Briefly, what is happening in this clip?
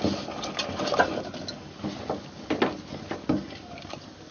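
Wooden dal masher (ghotni) knocking and scraping in an aluminium handi, with irregular clicks and knocks, as cooked spinach dal is churned smooth.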